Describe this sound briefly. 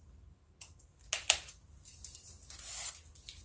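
Box cutter slicing and tearing through packing tape and bubble wrap: a series of short, scratchy rips and crinkles.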